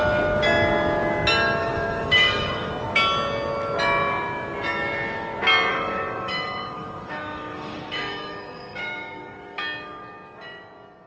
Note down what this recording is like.
Street recording in Amsterdam of the Zuiderkerkstoren church bells carillon playing a tune.